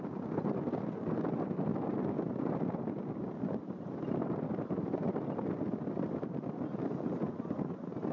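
Steady wind rush buffeting the microphone of a camera filming from a moving car.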